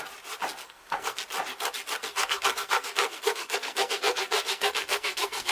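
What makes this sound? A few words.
hand saw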